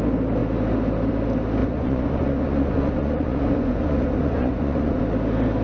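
Hydraulic excavator's engine running steadily while the arm and bucket work a pile of dirt and snow.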